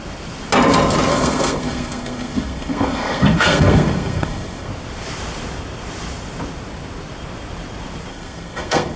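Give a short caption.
Metal mixing bowl of batter clattering and knocking as it is handled and set into a small toaster oven, with metal-on-metal clanks from the oven rack and door.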